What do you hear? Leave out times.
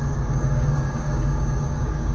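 A steady low droning rumble with a deep hum, holding even throughout.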